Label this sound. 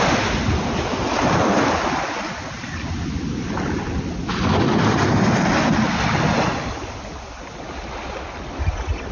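ocean surf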